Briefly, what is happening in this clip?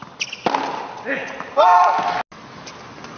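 Tennis rallies on an indoor hard court: repeated sharp impacts of the ball off racket strings and bouncing on the court, with short high squeaks of shoes on the court surface, over several points.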